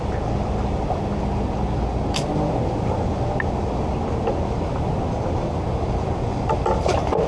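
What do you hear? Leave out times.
Steady low rumble of open-water background around a float tube, with a few scattered sharp clicks from tackle being handled.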